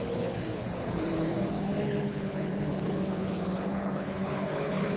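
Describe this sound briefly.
A field of four-cylinder ministock race cars running laps on a dirt oval, several engines rising and falling in pitch as they accelerate and lift through the turns.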